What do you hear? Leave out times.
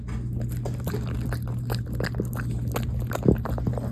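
Shih Tzu puppy crunching and chewing cabbage leaves: a quick, uneven run of crisp bites and smacks throughout, over a steady low hum.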